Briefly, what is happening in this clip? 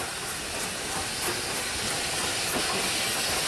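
Strasburg Rail Road No. 90, a 2-10-0 steam locomotive, approaching and passing close with a freight train, the sound of the engine, rods and wheels on the rails growing steadily louder.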